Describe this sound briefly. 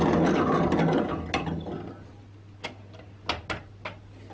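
Restored 1930 Peugeot Frères hand-cranked coffee mill grinding coffee beans.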